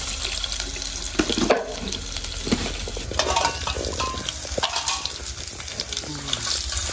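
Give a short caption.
Scorpions sizzling as they fry in an aluminium pot, stirred with wooden chopsticks that tap and scrape against the metal.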